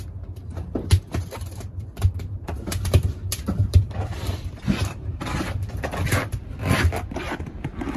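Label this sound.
wood fire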